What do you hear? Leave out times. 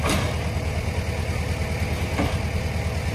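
Kubota U55-4 mini excavator's diesel engine running steadily, a continuous low drone.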